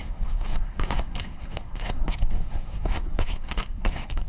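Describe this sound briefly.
Tarot cards being shuffled by hand: a steady run of quick card clicks and flicks.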